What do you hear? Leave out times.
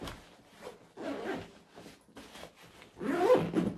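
Zipper on a fabric diaper backpack being pulled in a series of short strokes, with the bag's fabric rustling.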